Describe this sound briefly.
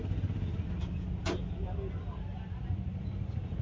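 Steady low street rumble, like traffic.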